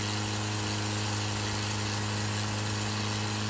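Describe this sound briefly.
Long-tail boat's exposed stern-mounted car engine running steadily at cruising speed through a short open exhaust pipe, a loud, even drone that holds one pitch throughout.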